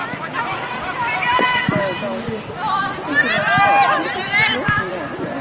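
High-pitched women's voices shouting and calling out across an outdoor football pitch during play, with a few low thumps in between.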